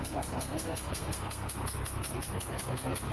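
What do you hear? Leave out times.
An engine running at a steady idle.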